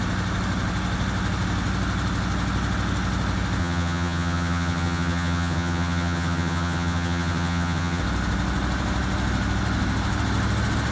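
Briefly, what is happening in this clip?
Ford C-series fire truck's diesel engine idling steadily.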